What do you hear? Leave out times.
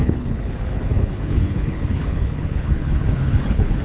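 Wind rumbling on the microphone of a motorcycle ridden at road speed, with the motorcycle's engine running underneath.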